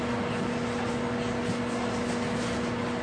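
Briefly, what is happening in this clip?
Over-the-range microwave oven running: a steady hum with two low, even tones.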